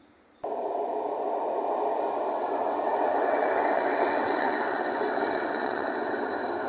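Low-floor tram running into an underground station: a steady rumble of wheels on rails with a thin, high steady whine above it. It cuts in abruptly about half a second in, is loudest about three and a half seconds in, and then slowly eases.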